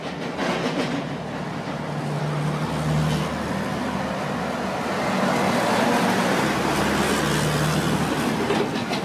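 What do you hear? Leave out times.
Freight train rolling along with flatcars in tow, heard from on board: a steady rumble with the wheels clattering over the rail joints.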